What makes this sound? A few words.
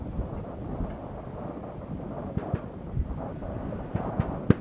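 wind noise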